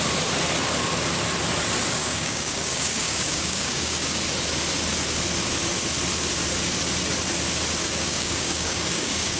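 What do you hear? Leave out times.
John Deere 4400 combine running steadily while unloading soybeans through its auger into a grain truck: a constant machine drone under a hiss of pouring grain.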